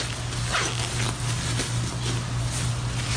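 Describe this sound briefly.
Nylon tent stuff sack and backpack being handled, with rustling and several short zip-like strokes as the sack is closed and pushed into the pack. A steady low hum runs underneath.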